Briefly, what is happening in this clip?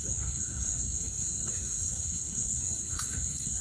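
Steady, high-pitched chorus of insects, over a low rumble.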